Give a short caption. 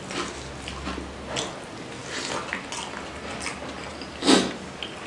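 A person eating rice and fish curry by hand: close, wet chewing and mouth clicks, with fingers squishing and mixing the rice.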